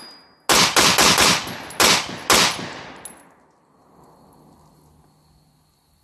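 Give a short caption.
Shots from a PSA AR-style semi-automatic rifle fitted with a muzzle compensator: two single shots.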